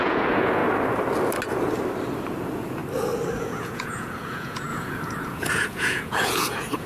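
The report of a .223 rifle shot rolling away through the woods, fading out over about three seconds. A sharp click comes about one and a half seconds in, and two short rough sounds about five and a half and six and a half seconds in.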